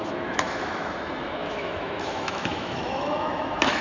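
Badminton rackets striking a shuttlecock in a rally: sharp cracks about half a second in, two fainter ones in the middle, and the loudest near the end.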